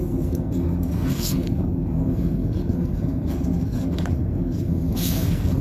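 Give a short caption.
Trading-card handling.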